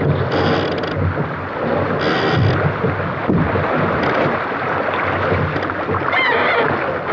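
Wind buffeting the microphone and water rushing along the hull of a Sonar keelboat sailing hard during a spinnaker hoist, with a sharp knock of deck gear about three seconds in.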